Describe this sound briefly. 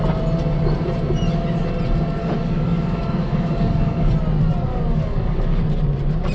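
Volvo L60H wheel loader's diesel engine working steadily as its V-plow pushes through deep snow drifts, with whines that rise and fall in pitch.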